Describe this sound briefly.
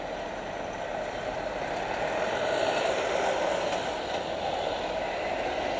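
Road traffic at a junction, led by an articulated lorry's diesel engine as it pulls away.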